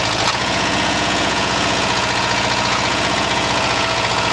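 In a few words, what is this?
tractor engine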